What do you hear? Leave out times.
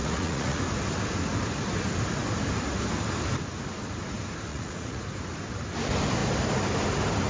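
White water of the Banias stream rushing over rocks and down small cascades.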